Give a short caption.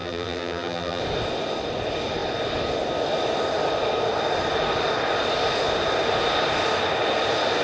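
F-35A Lightning II fighters' F135 turbofan engines running at taxi power.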